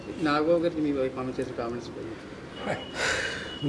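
A man's voice speaking in short bursts, with a brief steady high tone a little under three seconds in.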